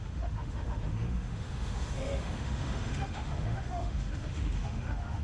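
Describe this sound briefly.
Wind buffeting an action-camera microphone as a constant, loud low rumble, with people's voices chatting over it.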